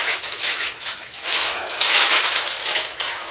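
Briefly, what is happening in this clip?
Clear plastic cover film on a diamond painting canvas crinkling and rustling irregularly as it is pressed and smoothed flat by hand.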